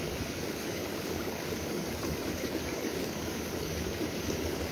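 Stream water rushing steadily where it pours over a small drop into a pool, a continuous even wash of noise.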